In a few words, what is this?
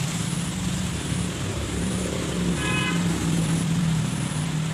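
vehicle engine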